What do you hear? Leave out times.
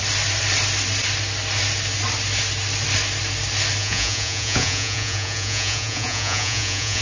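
Shredded vegetables frying in a nonstick frying pan with a steady sizzle.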